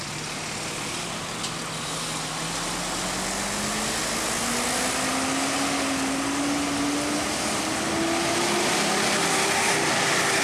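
Mercedes-Benz bus's diesel engine pulling away up a steep bend, running steady at first, then its pitch climbing smoothly for several seconds as it gains revs, growing louder.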